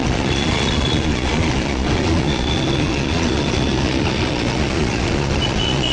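Steady low rumble of background vehicle noise, with no distinct knocks or clicks.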